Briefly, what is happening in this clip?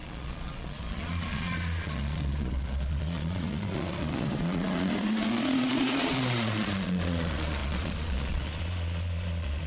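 Ford Sierra XR4x4's Cologne V6 through a new Ashley exhaust: two short revs.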